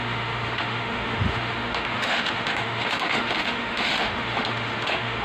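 Cardboard box and clear plastic tray being handled as a power bank is slid out of its packaging: a run of light clicks, scrapes and crinkles, busiest in the middle and again near the end.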